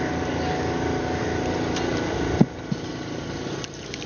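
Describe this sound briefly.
A motorboat engine running steadily.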